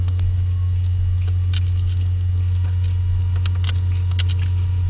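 A low, steady hum with many faint, scattered small clicks and ticks.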